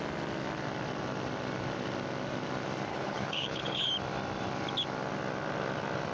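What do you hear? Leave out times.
Paramotor engine and propeller running in flight.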